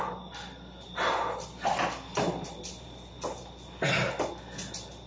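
A person breathing out hard and sharply during Navy SEAL burpees, about six forceful breaths at uneven intervals, one of them with a short grunt.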